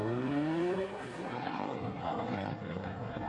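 Suzuki SV650S's V-twin engine revving through a tight low-speed turn. Its pitch dips, then climbs steadily for about a second before dropping away, with further short rises and falls after.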